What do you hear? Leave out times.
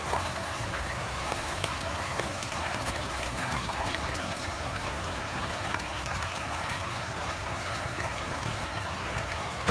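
Shallow mountain creek trickling over rocks: a faint, steady babble with a few light ticks.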